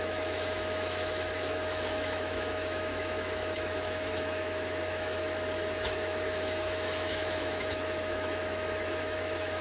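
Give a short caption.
At-home cryolipolysis fat-freeze machine running with a steady whir, a low hum and a mid-pitched tone.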